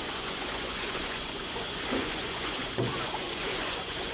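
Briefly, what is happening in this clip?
Steady wash of water along the hull of a small boat moving through a narrow river channel.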